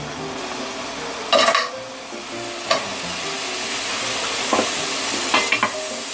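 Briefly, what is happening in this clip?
Chef's knife cutting vegetables on a wooden cutting board.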